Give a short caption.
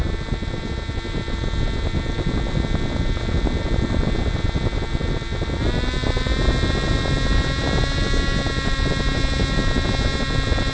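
Powered paraglider trike's engine and propeller running steadily in flight, with rushing air.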